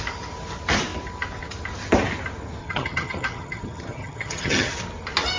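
A few sharp knocks and clicks, then near the end a kitten starts a high, wavering meow.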